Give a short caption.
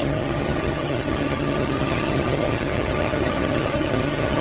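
Hybrid wood and waste-oil stove burning hard with oil dripping onto the wood: a steady roaring rumble of the fire, with a few sharp crackles.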